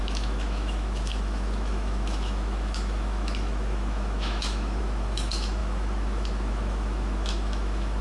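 Small plastic toy parts and a paper leaflet being handled: sparse soft crinkles and light plastic clicks, with two slightly louder clicks around the middle, over a steady low electrical hum.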